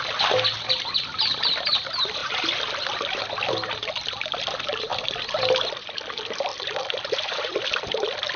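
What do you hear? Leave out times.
Water running from a bamboo spout into a plastic basin.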